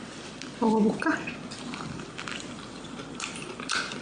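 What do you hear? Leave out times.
Carbonated water poured from a plastic bottle over ice in a glass.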